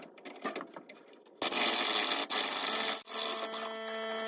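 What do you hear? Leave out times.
Light clinking of tools on the suspension.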